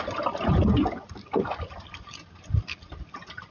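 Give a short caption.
Irregular wet knocks, slaps and rustles as a freshly caught ketambak is handled and unhooked in a small wooden boat.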